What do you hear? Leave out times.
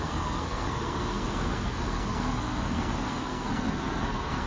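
Heavy-haul truck's diesel engine and the tyres of its multi-axle trailer running steadily as the rig passes slowly.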